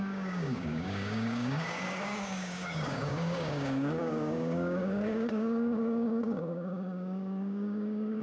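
Škoda Fabia R5 rally car's turbocharged four-cylinder engine at full attack on a gravel stage, its pitch dropping and climbing again several times through lifts and gear changes as it slides past, with a hiss of tyres and gravel as it goes by. The engine then holds a steady note as the car pulls away, and the sound cuts off suddenly near the end.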